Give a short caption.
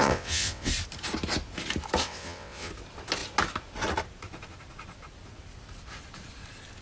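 Cardstock being worked with a bone folder on a cutting mat: short rubbing and scraping strokes as the folds are creased and the paper is slid and handled.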